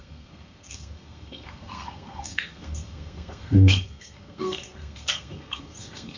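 Metal spoon and chopsticks clicking and scraping against a stainless steel bowl while picking at a soft cheese pancake, with soft wet eating sounds. A short, louder low sound, like a brief hum from a mouth, comes about three and a half seconds in.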